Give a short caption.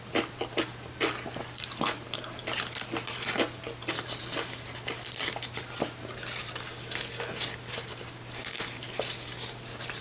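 Close-up chewing and crunching of a spicy baby cuttlefish salad with crisp raw vegetables: many quick, irregular crunches.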